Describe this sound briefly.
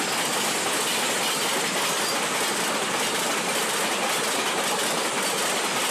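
Container freight train on electrified track.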